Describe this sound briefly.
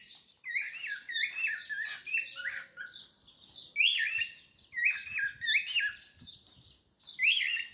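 Cockatiel singing and calling.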